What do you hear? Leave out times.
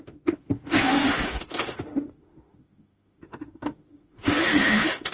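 Electric screwdriver running in three short bursts, its motor whine rising and falling, as it backs out the screws holding the LED chip board to the lamp's aluminium heat sink. Light clicks and handling knocks come between the runs.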